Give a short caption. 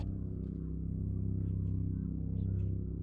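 A boat motor hums steadily and low.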